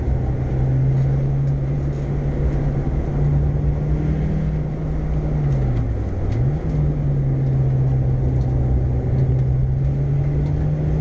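Car engine running at steady revs, heard inside the cabin of a lapping race car; the revs drop sharply and pick straight back up about six and a half seconds in, then rise slowly near the end.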